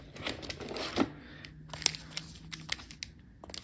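Plastic packaging crinkling and rustling, with scattered light clicks and taps as a small accessory is handled and lifted out of a plastic blister tray. One sharper tap comes about a second in.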